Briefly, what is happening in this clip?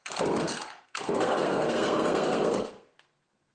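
Small NEOTEC two-stroke chainsaw being pull-started cold on full choke: five hard yanks of the recoil starter.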